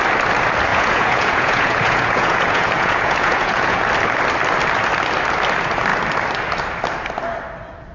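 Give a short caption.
Audience applauding.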